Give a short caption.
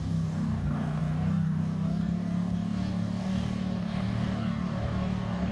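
Ultra4 off-road race car engines running and revving as the cars crawl over boulders: a loud, steady low engine note that rises and falls in pitch.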